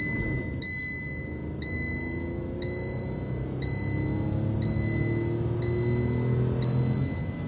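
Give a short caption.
Tata Nexon's 1.2-litre turbo-petrol three-cylinder engine under full-throttle acceleration from standstill, heard from inside the cabin. It climbs in pitch through the gears.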